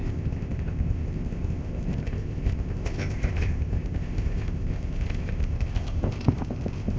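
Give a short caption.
Hino truck's diesel engine running on the move.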